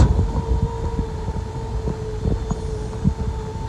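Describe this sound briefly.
Electric motor of a wheelchair-accessible van's powered transfer seat.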